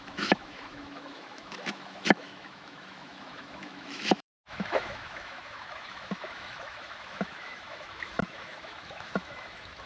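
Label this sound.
knocks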